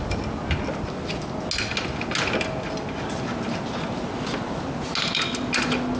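Scattered metal clicks and clinks of bolts and tools as the engine mount's bolts are started by hand, with a quick cluster of clicks late on.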